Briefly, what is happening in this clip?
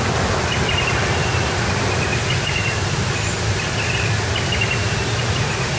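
Outdoor ambience.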